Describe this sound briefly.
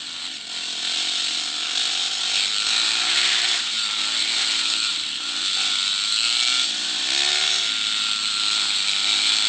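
Dirt bike engines running on a trail ride, the engine note rising and falling again and again as the throttle is opened and closed.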